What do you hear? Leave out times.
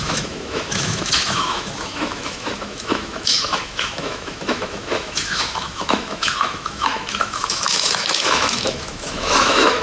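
Frost-coated pink ice chunks being bitten and crunched between the teeth: a dense, irregular run of crisp cracks and crunches throughout.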